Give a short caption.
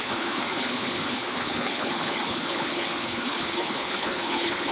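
Steady rain falling, an even hiss with a faint low hum underneath.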